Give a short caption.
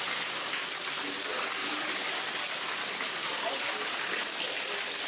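Steady rush of running water, with faint voices of people under it.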